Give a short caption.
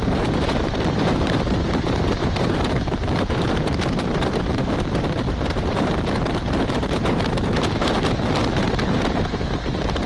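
Heavy wind buffeting a microphone held out of the window of an express passenger train running at speed, over the steady running noise of the train on the track.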